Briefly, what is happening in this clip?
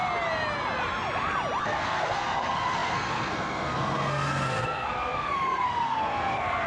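Concert audience screaming and cheering.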